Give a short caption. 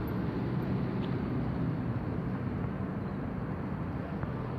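Distant aircraft passing overhead.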